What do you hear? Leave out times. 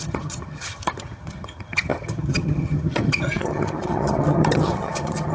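Tennis rally.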